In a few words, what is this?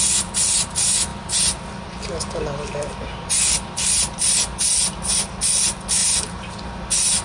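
spray can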